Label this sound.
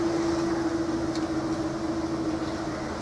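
level crossing barrier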